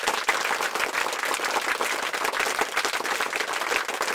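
Applause: many hands clapping densely and steadily.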